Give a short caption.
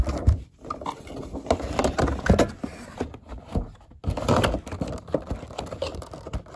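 Hands handling a scale model plane's packaging, a clear plastic case and a cardboard box, making a dense run of clicks, taps and scraping rustles.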